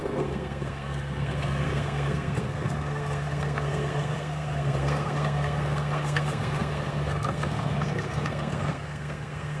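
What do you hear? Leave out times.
Small crawler bulldozer's diesel engine running steadily as the dozer pushes soil.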